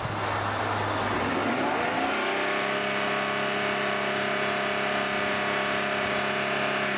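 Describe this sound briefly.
BMW 528i straight-six engine being revved in neutral.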